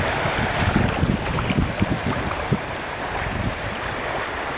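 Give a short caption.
Sea water washing and lapping along a rocky, sandy shore as a steady wash.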